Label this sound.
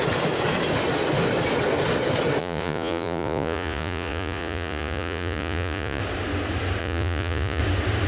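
freight train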